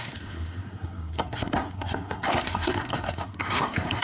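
Cardboard trading-card blaster box being torn open at its end flap and handled. About one and a half seconds in, a run of sharp, irregular crackles and snaps begins as the glued flap rips and the box is worked open.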